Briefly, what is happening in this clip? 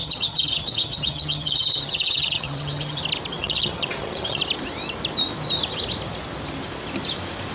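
Greenfinch calls.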